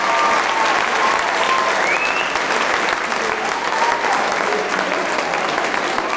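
Audience applauding steadily, many hands clapping at once, with scattered voices calling out over the clapping.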